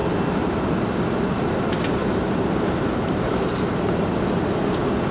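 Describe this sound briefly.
Airbus A330-300 cabin noise during the climb after takeoff: a steady, unbroken engine drone and rushing air heard from inside the cabin over the wing, with a faint high whine above it.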